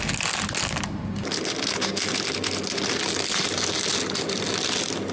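Dry instant-noodle block being crushed by hand inside its plastic Koka packet: a continuous run of crackling and crunching mixed with the wrapper's crinkle.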